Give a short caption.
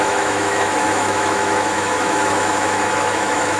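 Mini lathe running steadily.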